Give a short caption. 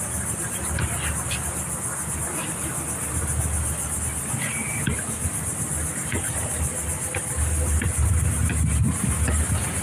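Steady high-pitched drone of insects, with a scattered series of sharp knocks.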